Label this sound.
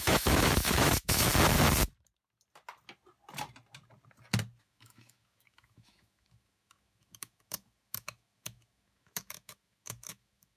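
handheld tool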